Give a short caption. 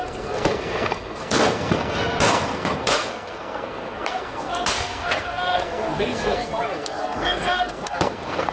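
Black-powder muskets firing blanks in a mock battle.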